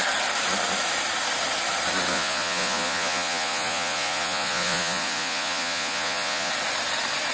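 NaTiddy 6-inch brushless cordless mini chainsaw starting suddenly and running steadily as its chain saws through a limb of hard oak about 4 inches thick.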